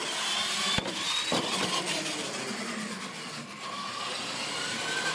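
Radio-controlled retro monster truck at full throttle: motor and gears whining as the pitch rises and falls, with tyres rolling over the floor and mats and a knock about half a second in.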